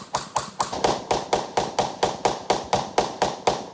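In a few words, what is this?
rifle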